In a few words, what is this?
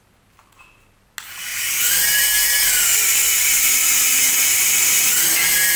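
toy helicopter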